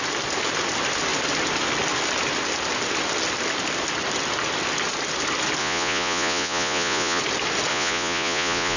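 Heavy rain pouring down steadily, an even hiss of rain falling on roofs and garden foliage.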